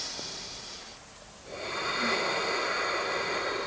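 A person breathing: a soft breath, a short pause about a second in, then one long, steady breath lasting about three seconds.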